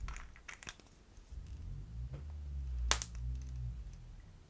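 Plastic makeup squeeze tube being handled and opened: a sharp click, then a run of small crinkly clicks as the cap is worked off. This is followed by a low rubbing rumble while the tube is squeezed in the fingers, with one sharp click about three seconds in.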